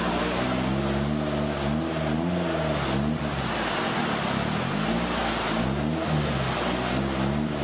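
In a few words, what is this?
4x4 engine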